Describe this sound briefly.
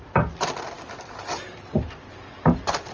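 Footsteps during alternating step-back lunges.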